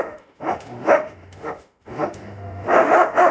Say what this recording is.
Sound effects > Animals
Malinois Dog Barking Growling in Play
Dog play-fighting with owner, pulling a tug toy while bar-growling. First bark is a reaction to being told to let go. Starting with sample 34,669 is a continuous recording of the dog growling while pulling a bite tug toy. The dog grabbed the toy with its left side and front of the muzzle. Pawsteps on carpet and wooden floor can be heard. Some kind of automatic noise reduction seems to be applied by the recording iPhone.